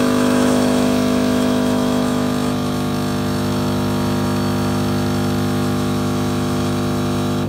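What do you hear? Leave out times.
Siemens EQ3 s300 fully automatic coffee machine running its espresso cycle.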